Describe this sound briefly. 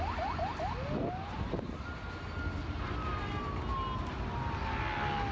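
A siren: a run of quick rising yelps.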